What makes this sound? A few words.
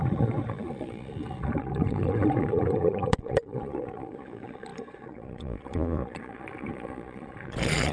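scuba bubbles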